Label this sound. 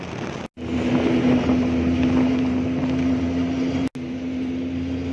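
vehicle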